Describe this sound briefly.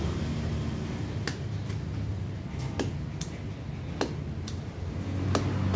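Hand stapler driving staples into a motorcycle seat cover: a string of sharp single clicks at irregular intervals, over a steady low traffic rumble.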